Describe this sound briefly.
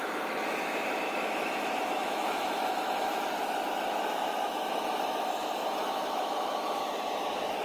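Radio-controlled scale construction models running, a steady engine-like drone.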